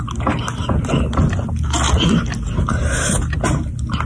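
Soft mouth sounds of eating ice cream off a plastic spoon: scattered quiet smacks and chewing.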